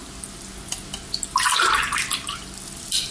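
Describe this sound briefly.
Water poured from a drinking glass into a saucepan of granulated sugar, splashing in several separate pours.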